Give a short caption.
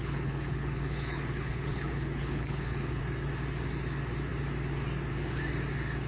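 Steady low background hum or rumble, with a few faint light ticks over it.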